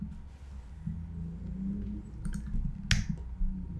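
Computer mouse clicks over a steady low hum: two faint clicks about two and a half seconds in, then one sharp click a little after three seconds.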